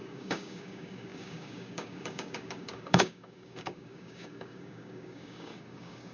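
A door shutting with a sharp knock about three seconds in. Several lighter clicks and knocks come before it, over a steady low hum.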